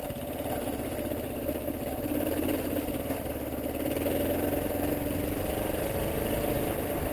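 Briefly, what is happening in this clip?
Dual-sport motorcycle engine running steadily under way on a gravel road, with rough-road tyre rumble and wind noise.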